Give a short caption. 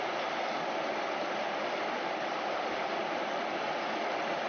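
Steady rush of a fast river running over riffles.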